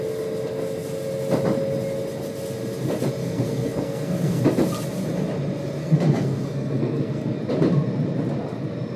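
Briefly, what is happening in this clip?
Kintetsu 1026 series electric train with Hitachi GTO-VVVF traction running at speed, heard from inside the car.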